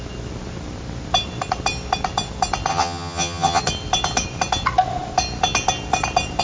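Drumsticks rapping fast, uneven patterns on the metal cans and plates of a Tin Man costume, each stroke a bright metallic clink with a short ring. The playing starts about a second in.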